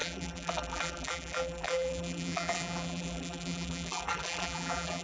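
Stainless-steel bowl and spoon clinking against a steel mixer-grinder jar as cut tomatoes are scraped in. A run of sharp metal taps, one with a brief ring, then a quick cluster of clinks about four seconds in.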